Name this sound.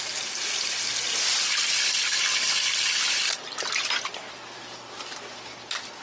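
water tap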